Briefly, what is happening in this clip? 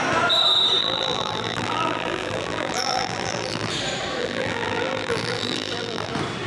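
Basketball game sounds in a gym: the ball bouncing on a hardwood court, brief high sneaker squeaks and players' voices, all echoing in the large hall.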